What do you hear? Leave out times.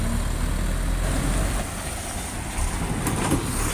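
Light diesel trucks driving past on an uphill road, their engines running under load with a steady low rumble. The sound changes abruptly a few times as different trucks pass.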